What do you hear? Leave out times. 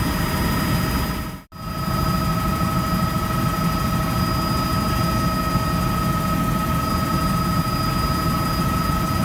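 Bell 206 JetRanger helicopter heard from inside the cabin in cruise flight: a steady low rotor and engine drone under the high, even whine of its Allison 250 turboshaft.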